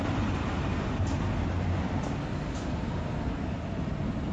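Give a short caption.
Steady road traffic at a station bus terminal, buses and cars running with a continuous low rumble.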